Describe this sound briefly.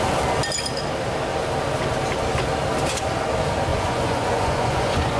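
Occasional clinks of porcelain bowls and metal utensils over a steady background rush of kitchen noise.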